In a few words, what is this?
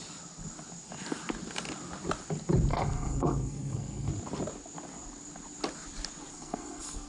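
trolling motor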